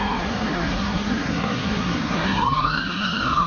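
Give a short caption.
Electric dog grooming clippers with a number 7 blade run with a steady hum while shaving a small dog's thick coat. Three drawn-out, higher whines rise and fall in pitch over the hum.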